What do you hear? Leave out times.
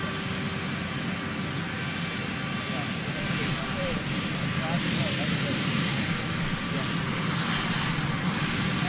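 Steady aircraft engine noise.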